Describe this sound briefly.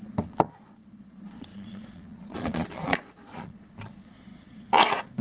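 Serrated knife sawing and scraping through a partly frozen orange and knocking on the cutting board in irregular strokes, over a low steady hum.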